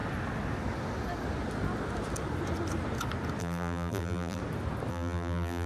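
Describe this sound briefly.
Busy city street ambience.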